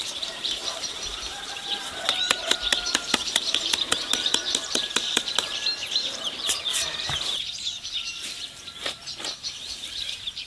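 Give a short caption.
Small birds chirping and singing over a quiet rural background.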